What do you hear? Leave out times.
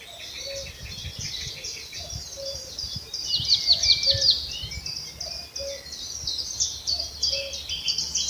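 Birdsong from several songbirds.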